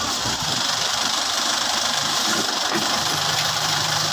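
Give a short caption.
Tractor engine running.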